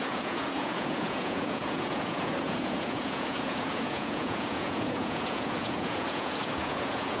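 Steady rain falling, an even hiss with a single small tick about one and a half seconds in.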